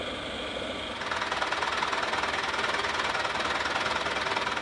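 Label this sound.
hand plane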